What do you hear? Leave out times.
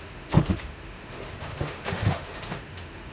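A cardboard box flap opened and foil-wrapped trading card packs crinkling and rustling as they are lifted out and set down in stacks.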